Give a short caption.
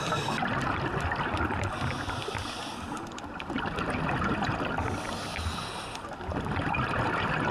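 Scuba diver breathing through a regulator underwater.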